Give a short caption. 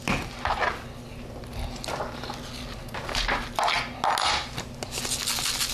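Steak seasoning shaken from a shaker over a raw venison backstrap, the granules rattling in quick rapid pulses.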